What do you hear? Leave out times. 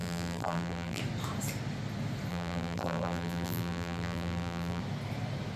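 Kitchen room tone: a steady low hum with a few light clicks and knocks.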